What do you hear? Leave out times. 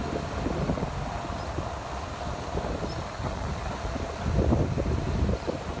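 Wind buffeting the microphone from a slowly moving car, in uneven gusts, with the car's engine humming steadily underneath.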